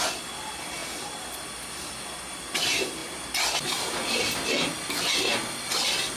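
Freshly ground rice flour dry-roasting in a hot kadai, with a steady hiss. From about three seconds in, a spatula stirs and scrapes it round the pan in repeated short strokes.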